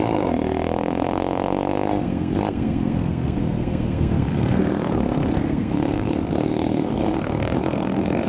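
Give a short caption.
Apollo RFZ pit bike's single-cylinder four-stroke engine running under way, heard close from the rider's helmet.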